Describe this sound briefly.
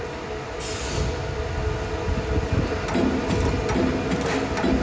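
CNC electric servo turret punch press punching sheet steel.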